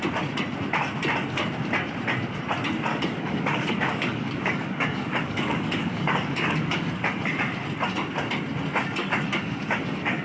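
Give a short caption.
Loaded tank wagons of a freight train creeping slowly past, their steel wheels rolling over the rail with a steady rumble and a dense run of clicks and clanks from the joints and couplings.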